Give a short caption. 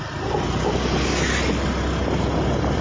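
Ride noise from a moving Honda scooter: wind rushing over the microphone, with steady low road and engine noise underneath.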